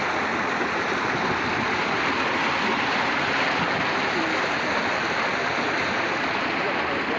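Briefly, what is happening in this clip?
Waterfall pouring over rocks close to the microphone: a steady rush and splash of falling water.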